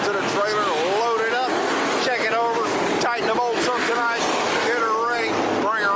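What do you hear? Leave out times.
Dirt-track SportMod race cars' V8 engines running at slow caution pace, with people's voices over them for the first two-thirds.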